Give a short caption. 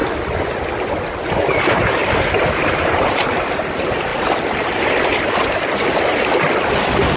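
Small waves washing and breaking against the boulders of a rock jetty, surging and easing. Wind buffets the microphone.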